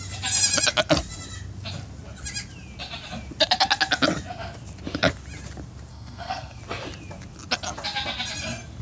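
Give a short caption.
Goat kids bleating again and again in high, wavering calls, mostly short.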